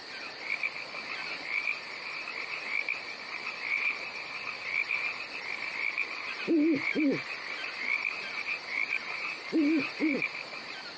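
Night chorus of frogs croaking over a steady, high-pitched trilling chorus with a regular pulsing chirp. Two pairs of deeper double croaks stand out, about seven seconds in and again three seconds later.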